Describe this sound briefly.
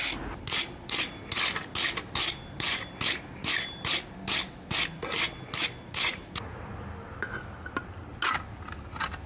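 Hammer blows on a small forged steel can opener resting on an anvil.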